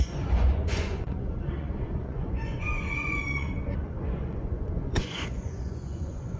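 Two sharp clicks from a lighter-built match launcher: a light one just after the start and a much louder snap about five seconds in as it fires a match into the fruit. A rooster crows in the background around the middle.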